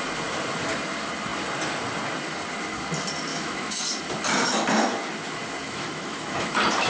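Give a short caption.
Fluidmaster toilet fill valve filling the tank after the water supply is turned on: a steady rushing hiss of water with several brief louder bursts.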